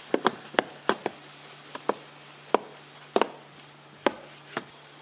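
About a dozen sharp, irregular knocks and taps of a hand detailing brush striking the hard plastic trim of a car door while the panel is scrubbed, over a faint steady hum.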